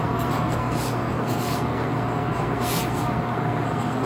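Pencil lead scratching on paper in short, irregular shading strokes, over a steady low hum.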